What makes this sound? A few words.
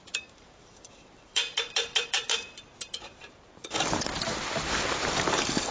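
stovepipe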